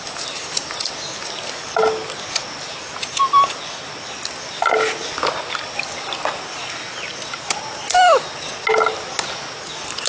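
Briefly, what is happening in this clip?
Light clicks and taps from a kitchen knife slicing pieces of yellow produce against the thumb, with the pieces dropping into an aluminium pot.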